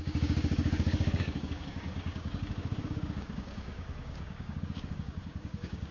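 A vehicle engine running close by with a fast, even throb, loudest in the first second and a half and then settling a little lower.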